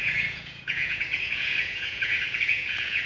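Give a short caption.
Dense, continuous high-pitched chirping of birds, with a few brief dropouts.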